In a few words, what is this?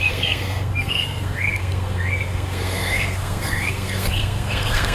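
bird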